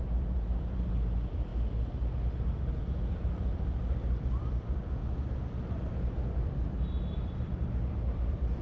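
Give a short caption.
City street traffic ambience: a steady low rumble of passing vehicles with a general street hum, and no single event standing out.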